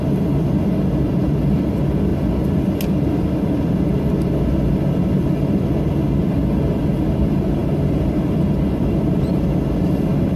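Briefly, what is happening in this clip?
Steady low rumble of a Boeing 737-800's CFM56-7B jet engines and airflow, heard from inside the cabin at a window seat beside the engine. The noise holds even, with no rise or fall in thrust.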